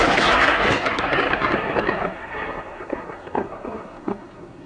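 A sudden loud crash of rumbling noise that fades over two to three seconds into scattered crackling and clicks.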